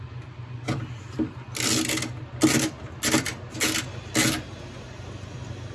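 11/32 nut driver turning a nut off a bill validator's mounting stud in a soda machine: a click, then five short metal-on-metal rasping strokes in quick succession, the first the longest.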